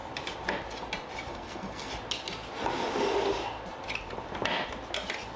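Plastic parts of a Hot Wheels Super Ultimate Garage playset being handled and fitted together: gray plastic platforms rubbing and scraping against the blue plastic tower supports, with scattered clicks and knocks.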